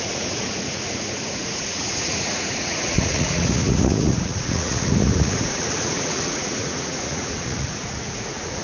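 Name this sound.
rain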